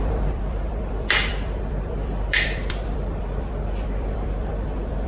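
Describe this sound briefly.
Metal spoon clinking against a small ceramic bowl while spooning out strawberry purée.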